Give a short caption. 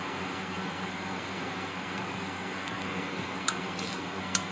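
A metal stirrer clinking and scraping in a glass measuring cup as glitter is mixed into hot liquid soft plastic (plastisol), over a steady low hum.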